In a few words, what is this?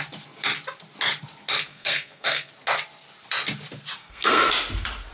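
staple gun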